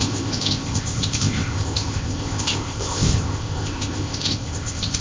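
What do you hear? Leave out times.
Water spraying from a handheld shower head onto a husky's legs and feet as they are rinsed: a steady hiss of running water.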